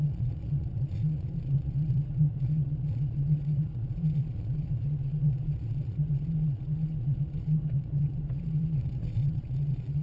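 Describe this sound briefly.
Car driving at highway speed, heard from inside the cabin: a steady low drone of engine and tyre noise.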